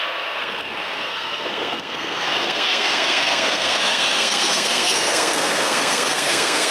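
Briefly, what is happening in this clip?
Emirates Airbus A380's four Engine Alliance GP7200 turbofans on landing approach: a jet roar with a thin high whine that swells as the airliner passes low overhead.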